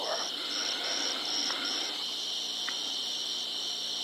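Night insect chorus of crickets or katydids: one steady high trill, with a second insect chirping in a regular pulse about twice a second.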